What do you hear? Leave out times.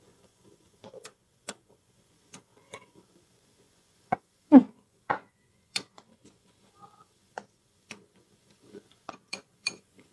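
Close-up eating sounds: chewing and lip smacking of caramelized pork ribs and rice, with light chopstick clicks against the bowl.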